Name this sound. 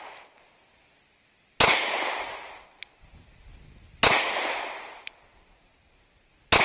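pistol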